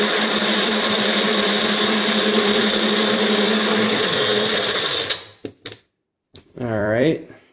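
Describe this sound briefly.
A Magic Bullet and a Nutribullet 600 bullet blender running together, loud and steady, blending frozen berries, banana and ice with liquid into a smoothie.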